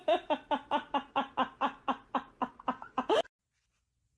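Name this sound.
laughter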